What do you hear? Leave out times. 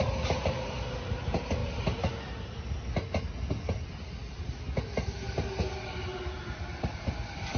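JR electric commuter trains running through the station, their inverter motors whining and changing pitch.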